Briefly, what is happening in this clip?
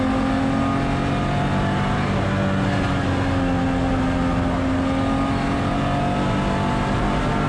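BMW E46 330's straight-six engine heard from inside the cabin while lapping a race track, its note climbing and falling over and over with the throttle and gear changes, under a steady rush of road and tyre noise.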